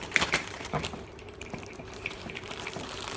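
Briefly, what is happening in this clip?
Thin clear plastic bag crinkling and rustling as it is handled.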